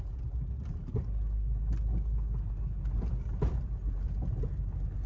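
A car driving slowly on a rough dirt road, heard from inside the cabin: a steady low rumble of engine and tyres, with a few short knocks.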